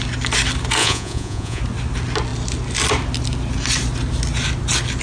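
Small purple-handled scissors snipping through paper in short, irregular cuts, each a quick crisp click.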